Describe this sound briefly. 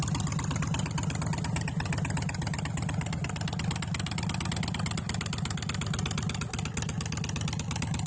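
Harley-Davidson FXD Dyna's air-cooled V-twin engine idling steadily, with a low, even pulsing beat.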